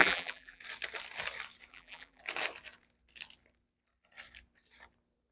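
Crinkling of a clear plastic bag and rustling of precut parchment paper sheets as they are handled and pulled from the packaging. The rustling is dense and loudest in the first half, then thins out to a few softer rustles.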